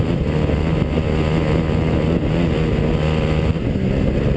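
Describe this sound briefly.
Dirt bike engine running under way.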